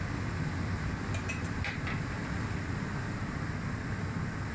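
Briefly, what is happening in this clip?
Steady kitchen background noise with a few light metallic clinks of tongs and pans during plating.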